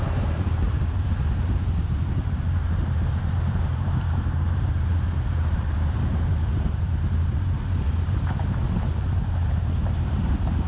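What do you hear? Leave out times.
A car cruising at a steady speed, with a constant low engine drone and wind rushing over the microphone.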